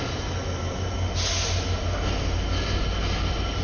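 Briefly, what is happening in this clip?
Diesel-hauled passenger train pulling in alongside the platform.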